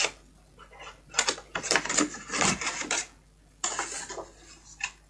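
Small scissors snipping notches into cardstock: faint runs of quick clicking snips, then a single click near the end.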